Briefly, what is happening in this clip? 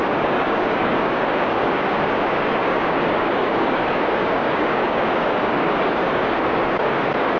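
Steady hiss of an FM radio receiver tuned to the ISS's 145.800 MHz downlink with no signal getting through.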